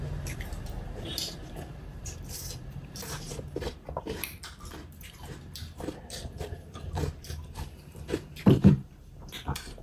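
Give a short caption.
Close-miked eating sounds: chewing, lip smacks and irregular small clicks from a mouth working through a meal of chicken and rice.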